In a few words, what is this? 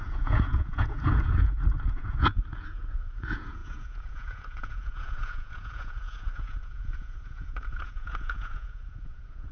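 wind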